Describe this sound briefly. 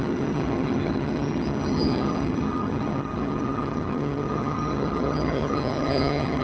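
Taipei Metro electric train pulling slowly out of the depot: a steady traction motor hum.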